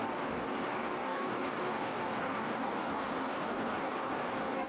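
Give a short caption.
Taiwan Railways DR1000-series diesel railcars running past, engines and wheels on the rails.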